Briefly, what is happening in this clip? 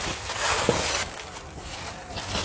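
Rustling and light knocks of bags and cargo being handled, in irregular short bursts.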